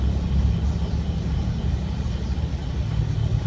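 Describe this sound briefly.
A steady low rumble, with faint short high chirps now and then.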